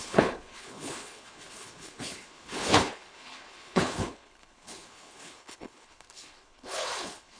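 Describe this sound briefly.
A sleeping bag being unpacked and spread out by hand: a series of fabric rustles and swishes.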